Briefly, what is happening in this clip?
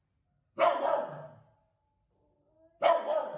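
A dog barking at a snake.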